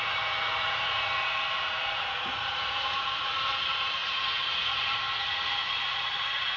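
HO-scale model Union Pacific coal train running: a steady mechanical drone with several steady whining tones layered in it and little bass.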